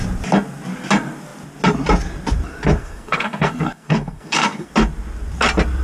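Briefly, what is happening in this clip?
Clattering of a LiFePO4 battery enclosure being taken apart by hand.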